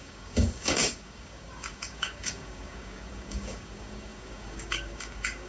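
Two sharp clicks about half a second in, the second louder, then a few faint ticks, from a drawing pencil and its small parts being handled.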